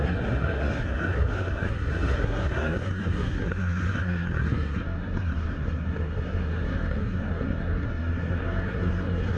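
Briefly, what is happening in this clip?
2008 Yamaha YZ450F's single-cylinder four-stroke engine running under way through sand, its pitch rising and falling with the throttle, heard from a helmet-mounted camera with wind noise.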